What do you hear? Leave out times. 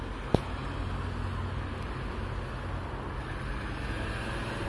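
Steady outdoor background rumble, traffic-like.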